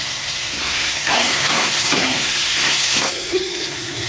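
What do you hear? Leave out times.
Potatoes frying in hot oil in a black kadai (wok).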